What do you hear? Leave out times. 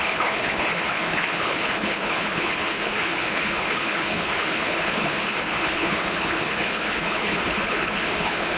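Electric plastic-recycling machinery running steadily: a constant mechanical drone with no pauses.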